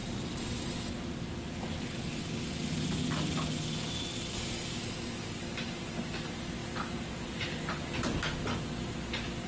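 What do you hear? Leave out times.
Steady background noise with a few light clicks and knocks.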